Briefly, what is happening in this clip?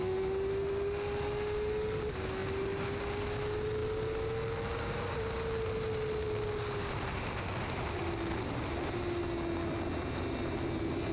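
Suzuki GSX-R 600's inline-four engine running hard on track over a heavy wind rush.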